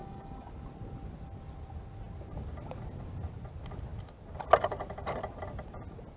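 Low steady rumble of wind and water around a Lifetime Tamarack sit-on-top plastic fishing kayak, with a sharp knock and brief ringing clatter about four and a half seconds in.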